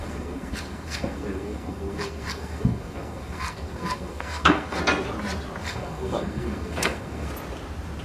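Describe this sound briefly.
Scattered small clicks and scrapes.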